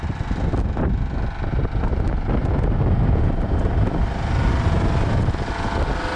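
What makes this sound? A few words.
air compressor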